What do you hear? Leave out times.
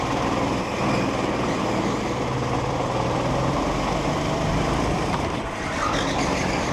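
A go-kart at racing speed, heard from on board, its motor running hard with tyre and road noise.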